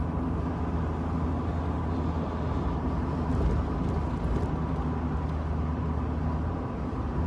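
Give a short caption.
Mazda Miata's four-cylinder engine running steadily at cruising speed, with road and wind noise coming into the open-top cabin.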